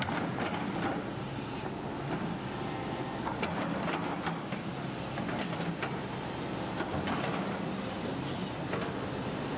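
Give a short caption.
Doosan crawler excavator working: its diesel engine runs steadily under load while the bucket scrapes and drags through soil and stones, with scattered knocks and clanks from the bucket and its linkage.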